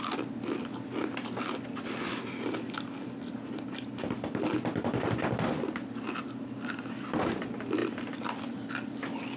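Crunching and chewing of Takis Fuego rolled corn tortilla chips, with scattered crisp crunches and a dense run of rapid crunches about halfway through. A single sharp knock follows a couple of seconds later.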